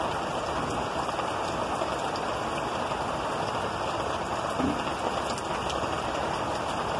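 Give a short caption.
Steady rain falling during a thunderstorm, an even hiss of drops.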